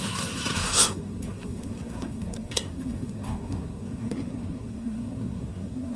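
Plastic syringe squirting water into a foam cup for about a second, ending in a sharp click. A single smaller click follows a couple of seconds later, then a few faint handling ticks.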